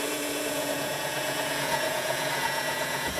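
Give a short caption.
Cordless drill with a 1/8 inch bit boring straight down into a model railroad's ballasted layout base.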